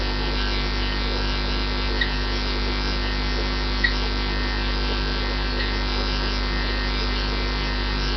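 Steady low electrical mains hum with a faint hiss, and two faint clicks a couple of seconds apart.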